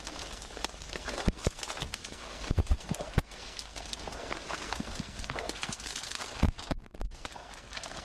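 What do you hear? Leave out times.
Dry reed stalks rustling, cracking and snapping as people push their way through a dense reed bed.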